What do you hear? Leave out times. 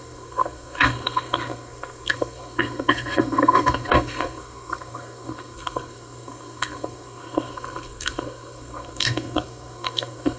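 Close-up chewing of soft ripe banana, with scattered small wet mouth clicks.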